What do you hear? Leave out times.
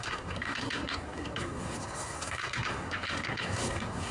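Irregular metal clicking and rattling as a clutch hub is wiggled down into place inside an F4A42 automatic transaxle, metal parts knocking against each other.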